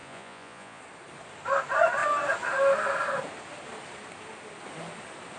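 A rooster crowing once, a call of about a second and a half with a few short broken notes at its start, then a long held note.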